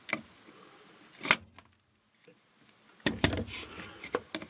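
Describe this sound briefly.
Scattered light clicks and taps of a tweezer soldering iron's tips working against a circuit board and its surface-mount parts.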